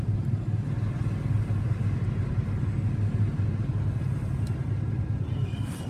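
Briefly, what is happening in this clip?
Coleman Hanna FusionX tunnel car wash equipment working on a car, heard from inside the car: a steady low rumble under a hiss of machinery and water, with faint high squeaks a few times.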